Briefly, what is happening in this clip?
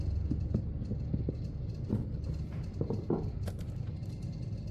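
Hands handling and opening a cardboard tablet box: a handful of sharp knocks and smaller taps of cardboard as the box is turned over and its lid lifted off. A low steady rumble runs underneath.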